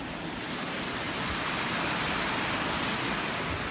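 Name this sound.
floodwater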